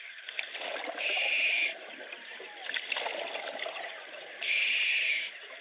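Scuba regulator breathing underwater: a hissing inhale about a second in and another near the end, with bubbly exhalation between them.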